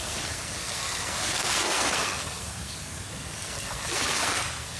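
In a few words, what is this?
waves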